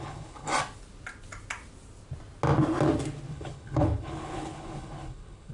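A few knocks and rubs on a wooden tabletop: handling noises, the loudest a sharp knock about three and a half seconds in.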